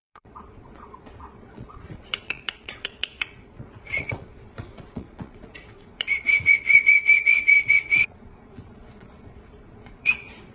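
Ostrich chicks peeping and whistling, with a loud run of rapid chirps, about six a second, for roughly two seconds past the middle, and one more call near the end. A steady low hum runs underneath.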